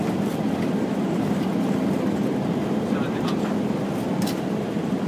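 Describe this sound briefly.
Steady loud rumble of engines and wheels inside an Airbus airliner's cockpit during the landing rollout.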